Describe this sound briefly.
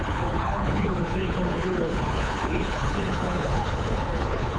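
Steady wind rushing over the microphone of a camera riding on a racing bicycle at about 20 to 30 mph.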